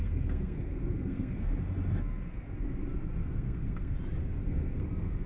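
Steady low rumble of a moving car heard from inside the cabin: engine and tyre noise on the road.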